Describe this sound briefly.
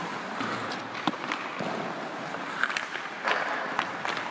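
Ice hockey shooting practice: several sharp cracks of sticks striking pucks and pucks hitting the goalie's pads, net or boards.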